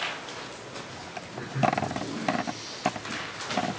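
Scattered knocks, shuffles and rustles over the hall's room noise, from a person walking up to a lectern and settling at its microphone.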